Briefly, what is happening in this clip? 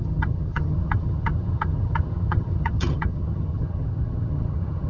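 Mercedes Actros truck's diesel engine running with a steady low rumble heard inside the cab.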